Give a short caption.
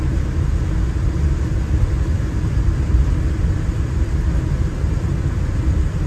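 Steady low rumble inside the passenger cabin of a Boeing 787-9 airliner on the ground with its engines running, with a faint even hum over it.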